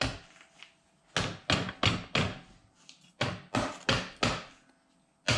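Sharp taps and knocks on clamped aluminium manifold parts as they are knocked into line: two near the start, then two quick runs of four, about three a second, and one more near the end.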